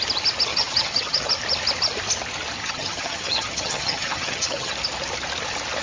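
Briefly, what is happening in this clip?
A shallow stream rushing and splashing over rocks, a steady hiss of flowing water. High chirping runs above it.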